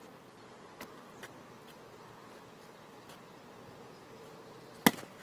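A hand strikes a volleyball once with a sharp smack about four and a half seconds in. A softer thump follows less than half a second later as the ball is caught. Otherwise there is only faint, steady outdoor background.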